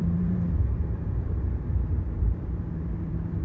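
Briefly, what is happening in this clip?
Porsche flat-six engine running under steady cruise with road and tyre rumble, heard from inside the cabin.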